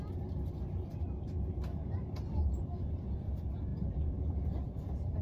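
Steady low rumble of a passenger train running, heard from inside the carriage, with scattered light clicks.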